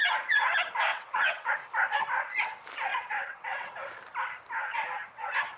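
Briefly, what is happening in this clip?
Several young podenco puppies yelping and barking together in quick, overlapping high yaps.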